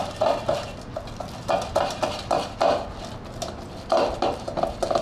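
The bottom of a small steel bowl pressed and rubbed around a stainless-steel mesh sieve, forcing cooked chana dal and jaggery filling (puran) through the mesh: a series of irregular scraping, squelching strokes.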